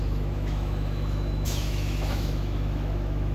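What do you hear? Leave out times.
Kitchen towel paper rewinding and embossing machine running: a steady electric-motor hum under a loud hiss of the paper web and rollers.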